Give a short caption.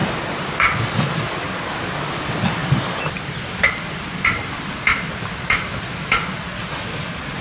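Forest ambience.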